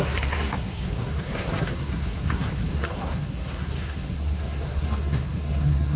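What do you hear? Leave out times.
Water splashing and sloshing as a man wades through shallow water and handles a wire-framed fish trap.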